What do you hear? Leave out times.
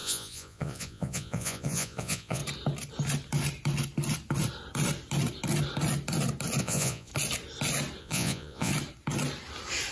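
Putty knife scraping caulk across a textured wall, in many short repeated strokes.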